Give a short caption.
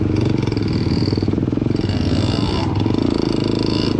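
Motorcycle engine running steadily while riding a dirt trail, with occasional clattering knocks over rough ground.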